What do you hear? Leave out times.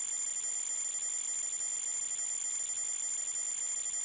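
A loud, steady high-pitched whine made of several fixed tones, unchanging throughout.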